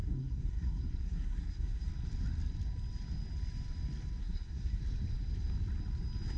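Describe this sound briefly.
Wind buffeting an action camera's microphone, a heavy, uneven low rumble, with a faint steady high tone underneath.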